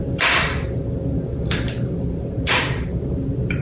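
Zepbound single-dose autoinjector pen held against the belly clicking twice, two sharp clicks a little over two seconds apart. The first click marks the start of the injection and the second that the dose is complete.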